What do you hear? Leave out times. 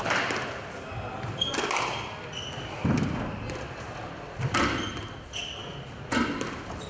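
Squash rally.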